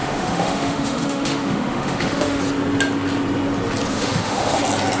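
A cocktail being thrown: a long stream of liquid pours from a metal shaker tin held high and splashes into a second metal tin held low, back and forth.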